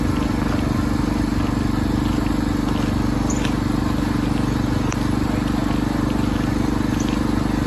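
A small engine running steadily with an even low rumble, with two sharp clicks about four and a half and seven and a half seconds in.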